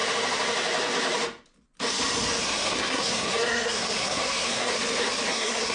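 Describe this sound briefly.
Cordless drill running a hole saw through a wooden cabinet panel, cutting an access hole for pipes.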